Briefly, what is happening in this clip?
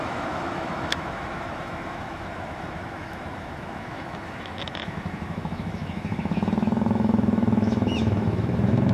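Road traffic at a signalled crossing.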